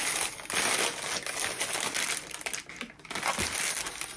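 Tissue paper rustling and crinkling as a boot box is unpacked, a dense run of crackles, with a soft low bump of the cardboard box about three and a half seconds in; the rustling thins out near the end.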